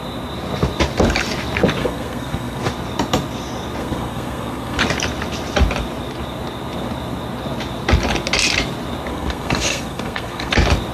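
Computer keyboard being typed on: key clicks in short, irregular bursts of a few strokes each, with pauses of a second or so between the bursts.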